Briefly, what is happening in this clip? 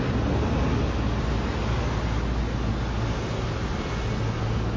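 City street traffic noise.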